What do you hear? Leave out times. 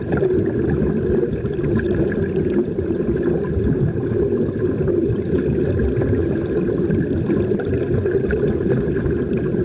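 Steady, muffled underwater noise, mostly low rumble, with air bubbling from the surface-fed sea-walk helmets.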